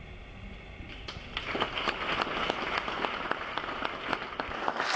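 Audience applauding, the clapping starting about a second in over a steady hum and building, with claps close by getting louder near the end.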